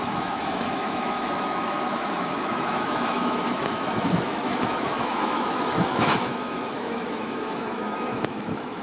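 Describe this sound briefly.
Vacuum cleaner running steadily with a loud hiss of suction as its brush nozzle is drawn over a cat.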